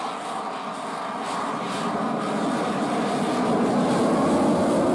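Canadian CF-18 Hornet flying overhead, the steady rushing noise of its twin General Electric F404 jet engines, growing louder over the last few seconds.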